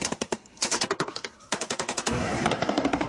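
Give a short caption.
A .50-calibre M2 Browning heavy machine gun firing long bursts of rapid, evenly spaced shots.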